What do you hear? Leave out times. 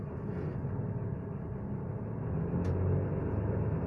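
Mercedes-Benz Citaro city bus engine idling, heard from inside the passenger cabin.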